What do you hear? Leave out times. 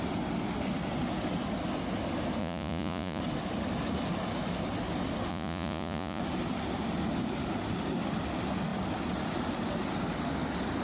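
River water rushing and churning between rocks near the top of a waterfall, a steady even rush.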